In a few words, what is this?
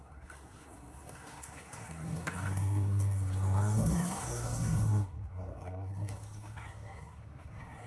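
truck engine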